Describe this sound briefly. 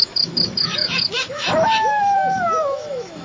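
An animal howling.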